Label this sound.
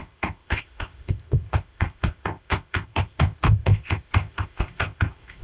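spoon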